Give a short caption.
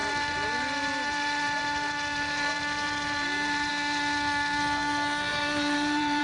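Several Weston UK Velocity 50 model aircraft engines being run up.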